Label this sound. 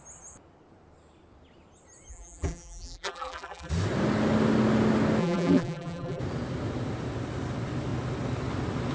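truck engine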